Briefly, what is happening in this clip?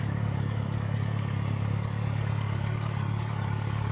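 Kawasaki Z1000 inline-four running through a twin-silencer Laser GP aftermarket exhaust, idling steadily.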